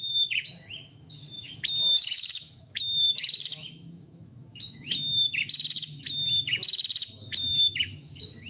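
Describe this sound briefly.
Female prenjak calling.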